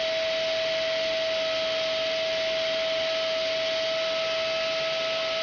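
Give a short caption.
Extrusion blow molding machine running: a loud, steady high whine over a noisy mechanical hum.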